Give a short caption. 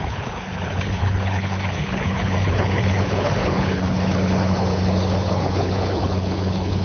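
Kubota DC-70 rice combine harvester running under load as it cuts standing rice.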